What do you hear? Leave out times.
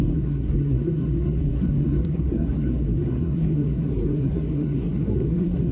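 Boeing 737-700 cabin noise heard from a window seat over the wing: the CFM56-7B jet engines running at taxi power with a steady low hum and rumble as the airliner taxis along the runway.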